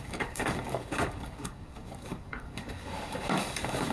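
Fingers scratching and picking at packing tape on a cardboard shipping box, a string of short scrapes and ticks, with one sharp loud click about three and a half seconds in.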